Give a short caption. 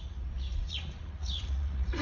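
House sparrows chirping at a feeder.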